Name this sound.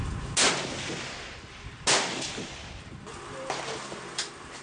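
gunshot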